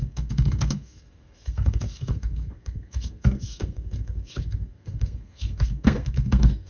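Typing on a computer keyboard: a run of irregular keystrokes, with a short pause about a second in.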